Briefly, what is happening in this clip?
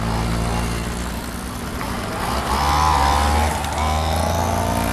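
Several vintage mopeds riding past one after another, their small two-stroke engines buzzing and dropping in pitch as each goes by.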